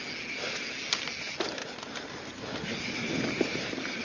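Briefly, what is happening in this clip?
YT Jeffsy 27 mountain bike rolling over dirt singletrack: tyre noise with the rear hub's freewheel ratchet buzzing while coasting. Scattered sharp knocks and rattles of the bike over bumps.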